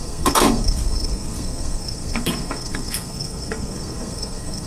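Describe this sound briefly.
Crickets chirping steadily in a fast, even pulse, with a few sharp clinks from a metal ladle knocking a stainless steel cooking pot while mushrooms are stirred in broth.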